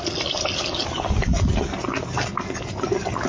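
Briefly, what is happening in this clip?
Thick spiced masala bubbling and spluttering in oil in a metal kadai while being stirred with a metal spatula.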